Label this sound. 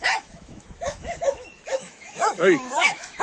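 dog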